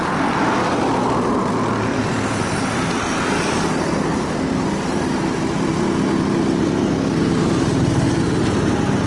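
Shibaura SD4000 tractor's diesel engine running steadily under load as it pulls a trailer loaded with logs.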